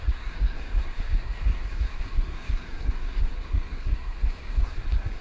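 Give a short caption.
Low, irregular rumbling and buffeting from wind and road vibration on a bicycle-mounted action camera's microphone while riding, with a faint higher hiss over it.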